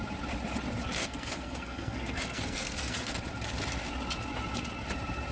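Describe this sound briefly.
Plastic instant-noodle packet being torn open and rustled, with scattered crackles, over a steady low rumble.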